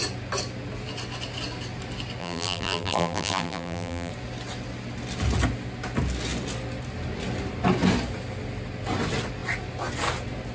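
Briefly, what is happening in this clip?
A hand tool scraping and rubbing over the surface of a freshly de-molded cast angel statue, with irregular knocks and clatters of tools and handling on the wooden workbench.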